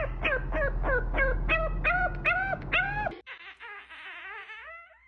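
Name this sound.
puppy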